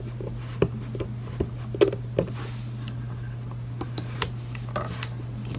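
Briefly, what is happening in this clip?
Fingernails picking and scratching at a sticker on the Cogsworth clock figure.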